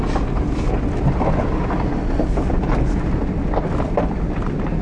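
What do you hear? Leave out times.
Jeep Grand Cherokee WJ crawling along a rough gravel trail, heard from inside the cabin: a steady low engine and drivetrain rumble, with frequent short knocks and rattles as the tyres go over the bumpy track. The engine note swells a little at times.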